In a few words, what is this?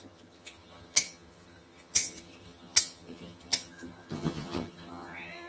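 spray can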